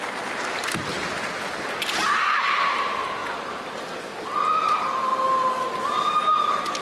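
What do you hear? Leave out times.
Women's kendo kiai.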